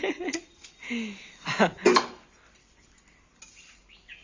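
Metal tongs clattering and scraping on an iron tawa (griddle) over a wood fire as a roti is lifted off, a few sharp clinks in the first two seconds, then quieter.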